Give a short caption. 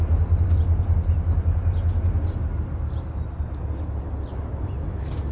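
CSX diesel-electric road locomotive running at low speed.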